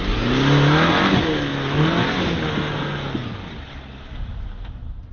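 Jeep Wrangler Rubicon 4xe plug-in hybrid, its 2.0-litre turbo four-cylinder running hard as it launches from a standstill and accelerates up a steep muddy dirt slope. It is loudest about half a second in, then fades over the next few seconds as it climbs away.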